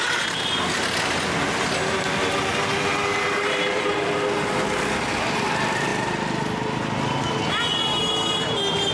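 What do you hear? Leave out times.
Street traffic with vehicle horns tooting several times, and people talking.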